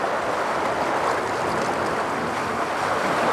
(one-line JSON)
{"title": "El Prat de Llobregat, Espagne - Llobregat - Barcelone - Espagne - Plage de la Roberta", "date": "2022-07-24 14:30:00", "description": "Llobregat - Barcelone - Espagne\nPlage de la Roberta\nAmbiance de la plage, sur la digue, au bout de la piste de décollage de l'aéroport.\nZOOM F3 + AKG 451B", "latitude": "41.28", "longitude": "2.07", "timezone": "Europe/Madrid"}